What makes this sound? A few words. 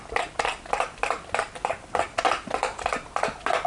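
whisk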